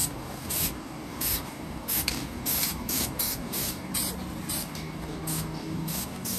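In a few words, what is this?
spray paint can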